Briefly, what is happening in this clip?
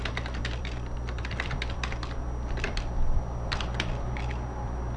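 Computer keyboard being typed on: irregular runs of keystrokes with short pauses between them.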